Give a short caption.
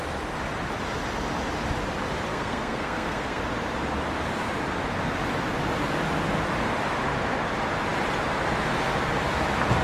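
City street traffic: a steady background of cars.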